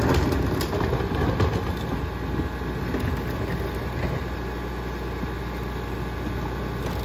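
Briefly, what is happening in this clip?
Diesel engine of a Labrie Expert split-body side-loader garbage truck idling steadily.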